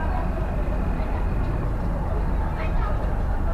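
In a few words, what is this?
background noise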